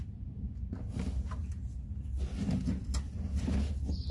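A few light clicks and rustles over a low steady hum, as a newly fitted spring-loaded motorcycle floorboard is stepped on, released and folds up, with the sharpest click about three seconds in.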